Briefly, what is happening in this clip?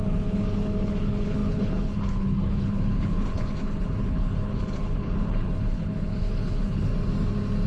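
JCB 48Z-1 mini excavator heard from inside its cab: the diesel engine runs steadily under working load, with higher whining tones that waver and shift in pitch as the machine works.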